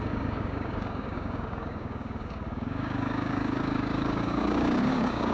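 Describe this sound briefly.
Off-road vehicle engine running along a dirt trail, its pitch rising and falling as it speeds up and slows.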